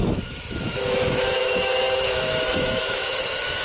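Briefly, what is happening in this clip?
Two battery-powered model locomotives running coupled together along the track, their small electric motors and gears giving a steady whine, over an irregular low rumble.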